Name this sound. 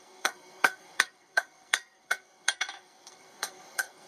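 hammer on anvil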